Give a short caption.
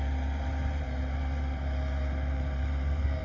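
Diesel engines of an Avant 640 compact loader and a Lindner Lintrac 75 tractor running steadily while the loader works its bucket loading manure.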